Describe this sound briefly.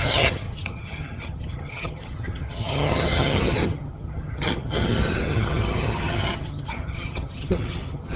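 A small spreader scraping filler into screw holes along a wooden dinghy's keel.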